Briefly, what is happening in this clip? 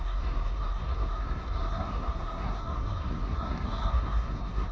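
Motorcycle under way on a gravel road: engine running at a steady cruise under heavy wind and tyre noise, with a few sharp knocks from the road.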